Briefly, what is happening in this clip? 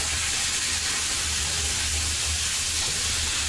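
Food sizzling steadily in a frying pan on a stove.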